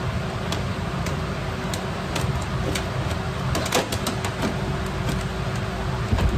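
A steady low rumbling noise with scattered light clicks and taps, a cluster of them about halfway through.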